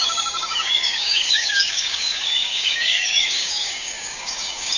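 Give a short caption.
Forest bird chorus: many birds chirping and calling at once, short quick notes overlapping continuously.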